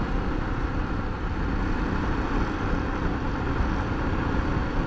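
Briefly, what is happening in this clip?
Honda XRE300's single-cylinder engine running steadily as the motorcycle rides along a city avenue, mixed with wind and road noise on the rider's camera microphone.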